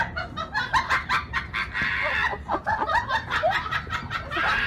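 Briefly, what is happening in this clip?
People laughing in rapid repeated bursts.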